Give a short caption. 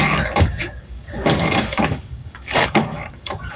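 Irregular light clicks and taps of a kerosene heater's metal parts being handled and fitted together by hand during reassembly.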